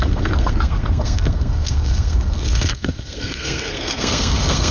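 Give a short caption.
Wind buffeting the microphone as a steady low rumble.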